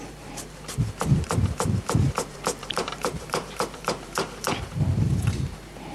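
Chef's knife slicing a Granny Smith apple into julienne on a cutting board: a quick, even run of about fifteen knife taps, three or four a second, starting about half a second in and stopping about four and a half seconds in, followed by a brief soft low thud.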